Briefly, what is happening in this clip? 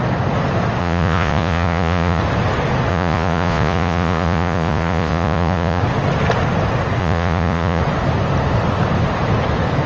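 Steady outdoor background hiss, even and unbroken, with a few faint clicks.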